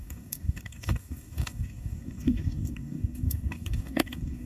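A wet cast net being handled on mud: scattered small clicks and clinks from the weighted sinker rim, with soft wet thumps and rustling.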